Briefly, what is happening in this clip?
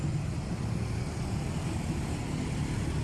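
A motorbike running as it rides through city traffic, heard from the rider's seat as a steady low rumble.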